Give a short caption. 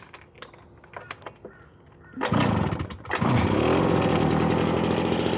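Electric blower blowing dust out of a stripped clothes-dryer cabinet.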